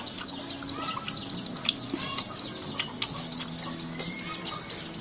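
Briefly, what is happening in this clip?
Close, wet mouth sounds of chewing and lip-smacking while eating rice by hand, as a run of short sharp clicks.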